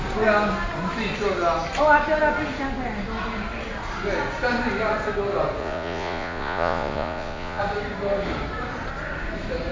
Jingmei St., Wenshan Dist. - Traditional markets